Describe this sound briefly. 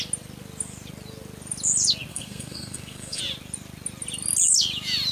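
Small songbirds singing around a trap cage.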